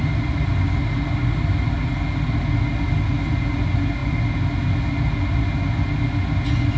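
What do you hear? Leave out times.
Steady low rumble of a Boeing 737-800 cabin in flight, its CFM56-7B engines and the airflow heard from a window seat over the wing, with a faint steady high whine above it.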